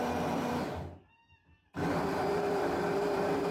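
Electric mini chopper grinding granulated sugar into powdered sugar, run in short bursts to spare its motor: it runs with a steady whine, cuts off just under a second in, and starts again about a second later with a higher-pitched whine.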